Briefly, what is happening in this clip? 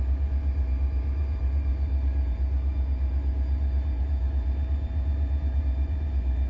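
EMD SD40-2 diesel-electric locomotive under power, heard from inside the cab.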